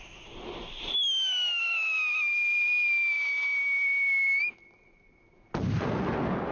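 A ground firework whistling loudly, one piercing tone that falls slightly in pitch over about three and a half seconds and then cuts off. About a second later a firecracker goes off with a sudden loud bang that rumbles away.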